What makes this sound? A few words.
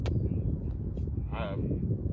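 wind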